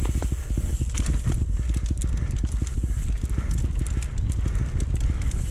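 Mountain bike descending a dirt singletrack: tyres rumbling over the packed dirt while the bike rattles and clatters rapidly over the bumps, with wind buffeting the on-bike camera's microphone.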